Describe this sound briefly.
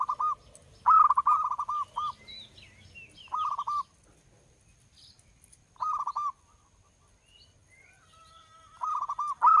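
Zebra dove (perkutut) cooing in short clusters of quick staccato notes.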